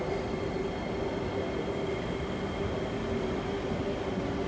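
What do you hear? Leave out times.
Singapore MRT train on the North-South Line at a station platform, giving a steady rumbling noise with a held hum over it and no sudden knocks.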